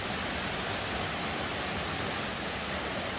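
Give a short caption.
Mountain stream rushing over rocks, a steady, even rush of water.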